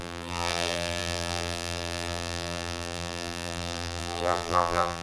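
Butane spraying from its can into a pot of hot water, a steady hiss that starts about half a second in and slowly fades. No bang follows: the butane does not set off a steam explosion.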